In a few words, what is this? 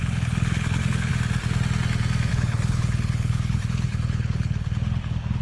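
jet aircraft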